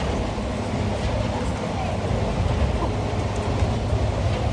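Water taxi's engine running steadily under way: a loud, even low drone heard from inside the boat's cabin.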